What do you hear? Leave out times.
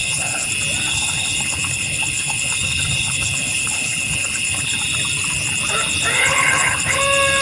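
Night insect chorus of crickets and other insects.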